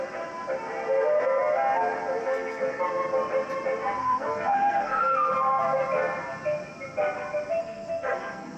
Kitamatsudo, Matsudo, Chiba Prefecture, Japan - 5pm Tannoy announcement
Zoom H2 Digital recorder
5pm announcement from the local city office instructing children to finish play and head home.